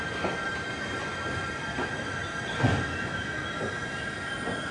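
Container wagons of a JR Freight train rolling slowly into the station, with a steady high-pitched squeal from the wheels and a few clacks over rail joints, the loudest nearly three seconds in.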